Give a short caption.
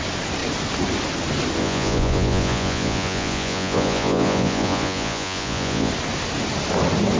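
Heavy rain falling steadily.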